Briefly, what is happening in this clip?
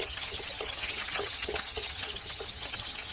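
Crushed garlic and green chillies sizzling in hot oil in a kadai (Indian wok), with frequent short clicks of a spatula stirring against the pan.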